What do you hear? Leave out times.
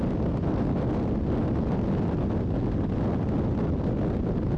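Steady wind noise on the microphone of a BMW R 1200 GS motorcycle cruising at highway speed, with low road and engine noise underneath.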